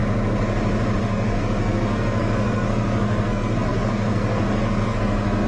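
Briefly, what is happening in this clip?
Diamond DA40 light aircraft's engine and propeller droning steadily in flight, heard inside the cockpit, with a constant low hum that does not change.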